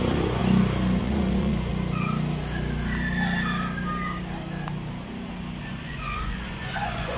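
A steady low motor hum, like a vehicle engine running, with a few faint short high tones above it.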